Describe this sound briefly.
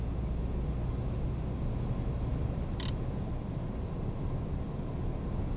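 Steady engine and road noise of a lorry on the move, heard from inside the cab.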